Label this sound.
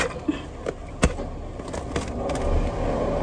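hatchet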